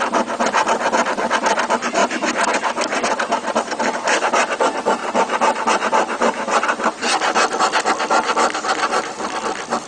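A coin scraping the coating off a paper scratch-off lottery ticket in rapid, short back-and-forth strokes.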